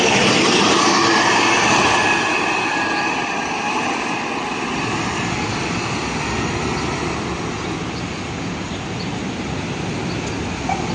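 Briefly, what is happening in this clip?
City buses driving off, engines running with a faint whine that slowly falls, over steady traffic noise.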